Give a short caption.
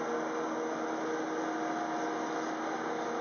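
Claas Jaguar forage harvester running as it chops maize: a steady, dense mechanical drone.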